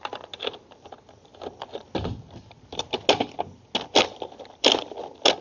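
Plastic toy-bullet ammo belt clicking and rattling as it is pushed into the feed of a plastic toy blaster: faint light clicks at first, then five or six sharper plastic clicks about a second apart.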